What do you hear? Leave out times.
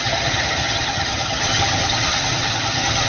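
Engine-driven circular saw bench running steadily while a teak log is ripped into boards.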